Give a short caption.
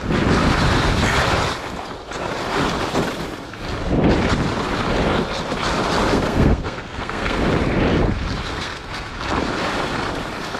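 Skis scraping and carving across packed snow in a run of linked turns.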